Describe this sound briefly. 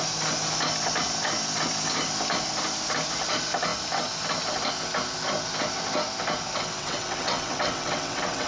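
A 20 hp Stanley twin-cylinder double-acting steam engine, 4x5 bore and stroke, runs on the bench while it turns a 1936 Ford rear axle that has been modified with a spur gear. It is driven through a hose rather than from a boiler. Its exhaust makes a fast, steady run of hissing puffs with knocking from the moving parts, which starts abruptly and gets a little louder in the later part.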